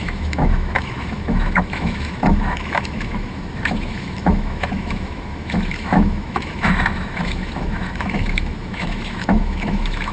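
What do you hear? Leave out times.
Kayak paddle strokes dipping into calm water.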